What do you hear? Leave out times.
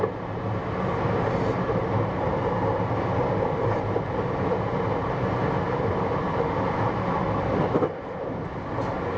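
Running sound inside a JR West 321 series electric motor car (KuMoHa 321-10, Toshiba traction equipment) moving along the line: a steady rumble of wheels on rail with a low, even hum. A few short knocks and brief dips come through.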